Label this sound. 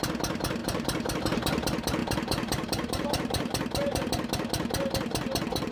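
diesel engine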